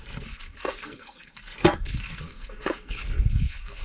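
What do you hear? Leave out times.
Water trickling from a black plastic hose into a metal pot, with scattered knocks and clicks.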